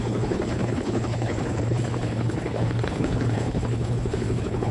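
Chinook tandem-rotor helicopter heard from inside the cabin: a loud, steady, rhythmic beat of the rotors and engines with a thin high whine over it, as it sets down with the ramp open.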